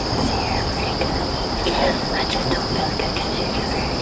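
Steady, high-pitched insect chorus of crickets trilling without a break, with a few faint clicks over it.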